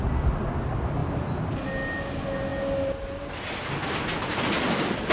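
Komatsu 240 hydraulic excavator demolishing a small building: its diesel engine runs with a low rumble, then sheet-metal roofing and wood debris crash and scrape as the machine tears into it, with a loud crash near the end.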